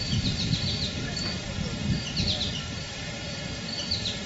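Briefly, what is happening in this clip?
Steady insect chirping.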